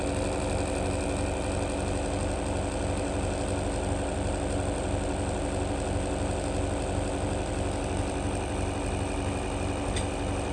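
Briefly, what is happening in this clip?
Homemade axial-flux motor-generator with spinning magnet rotors running steadily under the load of charging a 12-volt battery: a constant mechanical hum made of several steady tones.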